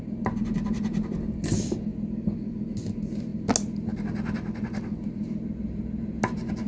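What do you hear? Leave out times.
A coin scratching a paper scratch-off lottery ticket in several short spells of quick strokes, with a few sharp taps between them, over a low steady hum.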